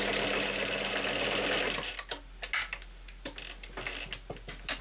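Sewing machine stitching fast for about two seconds, then stopping, followed by scattered light clicks.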